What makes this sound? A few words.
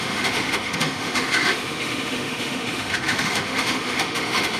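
drill press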